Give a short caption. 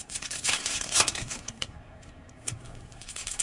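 Optic Hobby football card packs being torn open and the cards handled: repeated short crinkling and tearing of the foil wrappers.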